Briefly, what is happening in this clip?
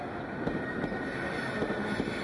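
Long-distance passenger train of Russian sleeper coaches rolling slowly through a station under a glass train shed: a steady rumble of wheels on rails with scattered clicks.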